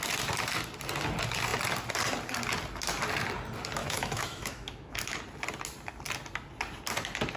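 Clear plastic packaging of a toy gun crinkling and crackling as it is handled and pulled open, a dense, irregular run of small clicks.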